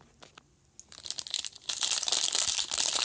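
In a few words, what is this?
card pack wrapper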